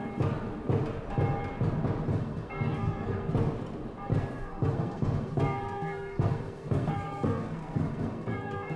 Rabo_de_Peixe, kids talking, waves, plastic_percussion, voices, bell_church
Portugal, 30 October